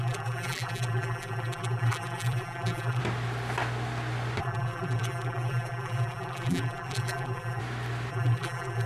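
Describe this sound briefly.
Handling noise from cardboard coin folders and the camera.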